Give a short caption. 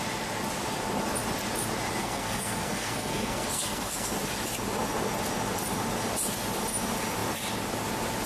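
Steady mechanical hum with a constant tone, from equipment running in a laser-cutting workshop. Scattered faint light clicks come from small pieces of thin cut glass being picked up and set down.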